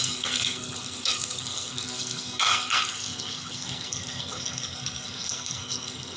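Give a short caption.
Sliced onions sizzling in hot oil in a metal pot: a steady hiss broken by irregular crackles and pops.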